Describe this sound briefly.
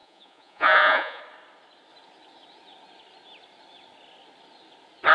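Male roe deer (Capreolus capreolus) barking.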